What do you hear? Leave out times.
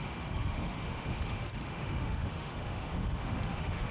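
Twin jet engines of a taxiing Airbus A320-family airliner at low taxi power: a steady whine over a low rumble.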